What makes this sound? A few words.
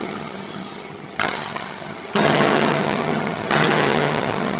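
fireworks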